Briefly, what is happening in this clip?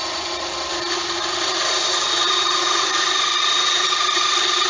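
Benchtop bandsaw running with a steady hum while its blade saws rounded corners out of an oak board.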